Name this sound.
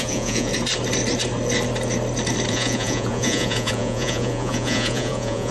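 shampoo sprayer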